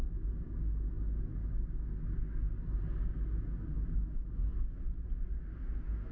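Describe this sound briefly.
Car driving at highway speed, heard inside the cabin: a steady low rumble of engine and tyres on the road, with a higher tyre hiss that swells and fades a few times.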